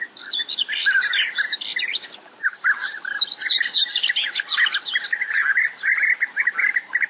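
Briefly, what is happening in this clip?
European bee-eaters calling.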